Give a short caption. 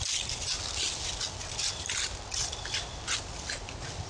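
A whitetail deer walking through dry leaf litter.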